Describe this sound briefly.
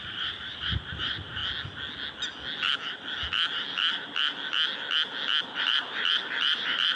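A loud chorus of rice-paddy frogs forms a dense, continuous wall of calling.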